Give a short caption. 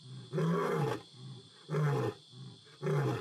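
Male African lion giving a territorial roaring bout: about six long, deep roars.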